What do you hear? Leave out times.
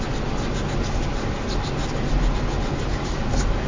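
Wooden pencil scratching on graph paper in quick, even strokes as lines are drawn along a wooden ruler.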